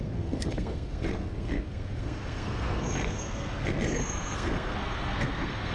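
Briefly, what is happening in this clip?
Steady wind rush on a GoPro's microphone while cycling through city traffic, over the hum of road vehicles.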